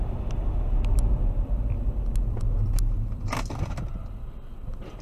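Road and engine noise of a car driving on a wet road, heard from inside the cabin by the dashcam: a steady low rumble that eases off toward the end. A few light ticks, and two short hisses, one about three and a half seconds in and one near the end.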